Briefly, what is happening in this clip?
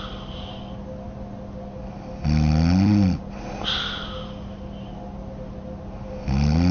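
A sleeping woman snoring in a steady rhythm.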